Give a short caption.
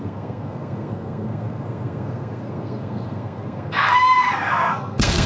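Steady background hiss.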